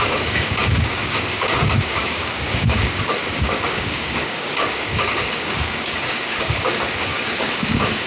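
Rain falling steadily, with irregular sharp ticks of drops striking nearby hard surfaces and a few low thuds in the first few seconds.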